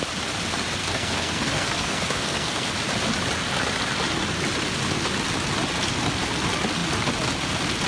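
Hail mixed with heavy rain pelting pavement and parked vehicles: a steady, dense clatter of many small impacts over a rushing hiss.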